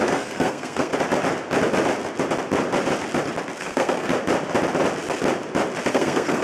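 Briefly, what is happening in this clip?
Fireworks and firecrackers going off at close range in a dense, continuous barrage of rapid cracks and bangs that never pauses.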